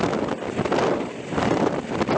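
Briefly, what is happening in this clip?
Sikorsky CH-53E Super Stallion heavy-lift helicopter, with its three turboshaft engines, hovering close overhead and lifting an externally slung vehicle: loud, steady rotor noise with a pulsing blade beat throughout, and rotor downwash blowing across the microphone.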